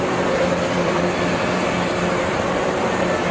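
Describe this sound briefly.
Kubota DC-93 rice combine harvester running while harvesting: its diesel engine holds a steady hum under the continuous clatter of the threshing machinery and tracks.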